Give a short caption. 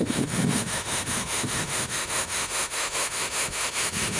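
Hand saw cutting through a soft insulating firebrick in steady back-and-forth strokes.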